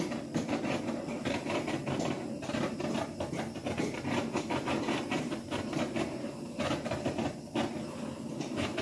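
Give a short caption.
Handheld butane torch flame burning steadily with a rushing hiss and a fine crackle, played over wet acrylic pouring paint to pop bubbles and bring up cells.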